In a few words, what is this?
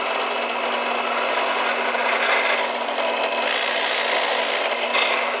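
drill press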